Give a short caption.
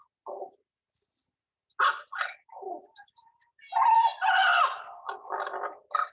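Common raven calls from a field recording: a series of varied croaks and calls in separate bursts with pauses between, ending in a quick run of low, evenly repeated notes.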